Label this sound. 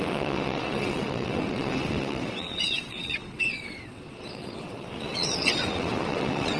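waves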